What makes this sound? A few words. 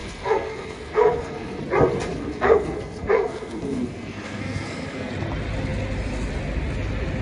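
dog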